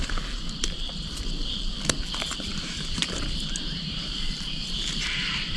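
A steady, high-pitched chorus of forest insects, with a few scattered sharp snaps and rustles underfoot.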